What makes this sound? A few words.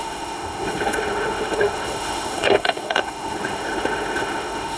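scuba regulator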